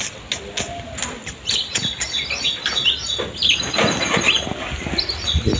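Birds chirping over and over in short high calls, with a few light clicks in the first half.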